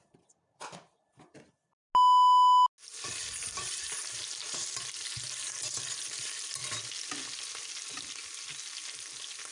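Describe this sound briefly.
A knife chopping fresh dill on a wooden cutting board in quick, regular strokes.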